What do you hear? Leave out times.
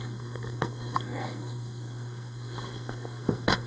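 Fingernails picking and scratching at the sticker seal on a plastic DVD case.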